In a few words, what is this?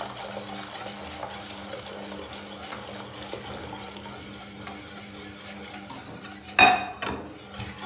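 whisk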